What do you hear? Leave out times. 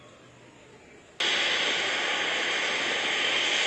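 Twin-engine jet airliner's engines running as it taxis in.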